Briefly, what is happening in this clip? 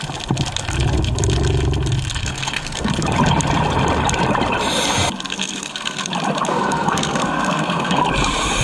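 Scuba diver's regulator breathing heard underwater: hissing inhalations and heavy, gurgling bursts of exhaled bubbles, several breaths in uneven rhythm.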